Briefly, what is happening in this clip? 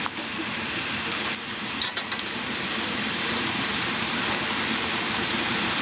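Food sizzling and frying in a hot wok.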